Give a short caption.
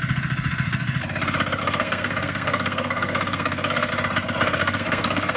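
Six-horsepower single-cylinder diesel engine of a Kentavr MB 2060D walk-behind tractor running steadily, with a rapid chugging beat, while the tractor is driven along.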